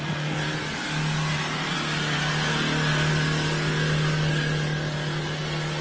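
Mitsubishi L200 pickup engine held at high, steady revs while the truck spins donuts on grass.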